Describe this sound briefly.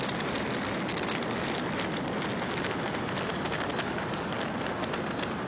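Heavy wind rushing over the microphone, mixed with a vehicle running at speed along a twisting road. The sound is loud and steady throughout, with no clear engine note standing out from the wind.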